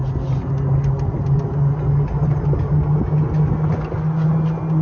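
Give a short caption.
Electric six-passenger golf cart driving and picking up speed: a steady low hum that slowly rises in pitch, over tyre and wind rumble, with scattered light clicks.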